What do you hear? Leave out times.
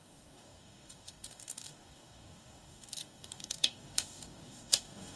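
Scissors and fabric being handled on a wooden worktable.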